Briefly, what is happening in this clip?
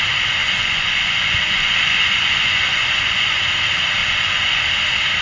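Dyson vacuum cleaner running loud and steady, heard up close from a camera mounted on the machine, with a strong hissing whine.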